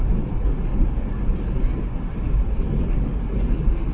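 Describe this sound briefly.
Car travelling at expressway speed: a steady low rumble of tyre and road noise with engine drone.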